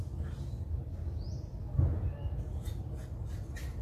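Steady low background rumble with a couple of faint, short high chirps, typical of birds, and a single soft thump about halfway through, followed by a few light clicks.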